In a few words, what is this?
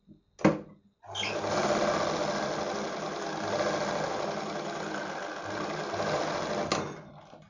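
sewing machine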